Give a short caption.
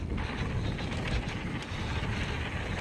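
Wind rushing over the microphone as a mountain bike rolls fast down a packed-dirt flow trail, with its tyres rumbling over the dirt.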